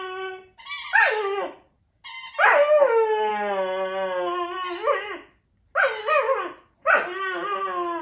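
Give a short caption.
Puppy whining over and over while holding a squeaky toy.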